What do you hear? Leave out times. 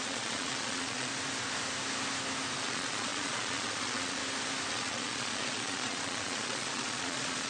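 Heller CNC four-roll hydraulic plate bending roll running as it rolls a plate: a steady hum at one pitch over an even hiss of machine noise.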